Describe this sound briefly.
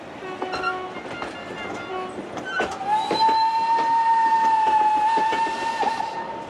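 Steam train's carriages rolling past, wheels clicking steadily over the rail joints.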